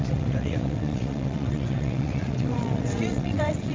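Steady low rumble of road traffic, with a few people in the crowd calling out near the end.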